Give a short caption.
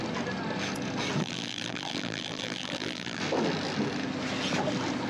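A baitcasting reel is cranked to wind in a hooked fish, over a steady mechanical hum on the boat and the noise of wind and water.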